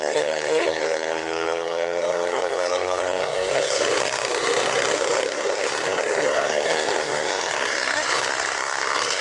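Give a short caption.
Several kart-cross karts powered by Citroën 2CV 602 cc flat-twin engines racing on a dirt track. The engines rise and fall in pitch as the karts accelerate and back off through the bends.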